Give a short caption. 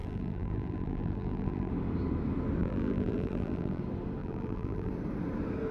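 An Indian Railways WAP-7 electric locomotive and its passenger coaches run past along the platform as the express arrives: a loud, steady rumble of wheels on rail, with a faint steady whine.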